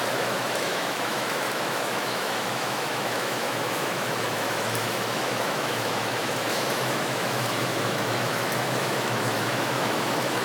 Ponta Do Sol, Portugal - water inside tunnel
water dripping and flowing inside a tunnel, reveberation and resonance, church audio binaurals with zoom h4n
1 December